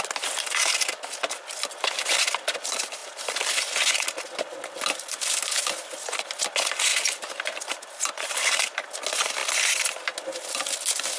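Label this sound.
electric screwdriver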